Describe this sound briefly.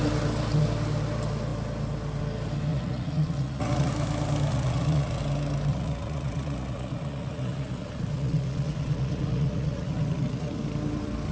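Toro TimeMaster 30-inch commercial walk-behind mower's engine running steadily under load as it cuts grass.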